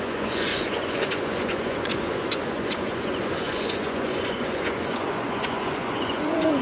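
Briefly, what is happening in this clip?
Crickets chirring in a steady high drone.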